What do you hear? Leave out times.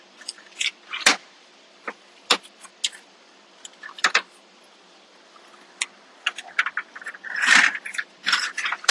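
Scattered sharp plastic clicks, taps and light scrapes as a 9-inch aftermarket instrument-cluster screen and its mounting clip are handled and seated into the holes along a Tesla Model 3's dashboard trim.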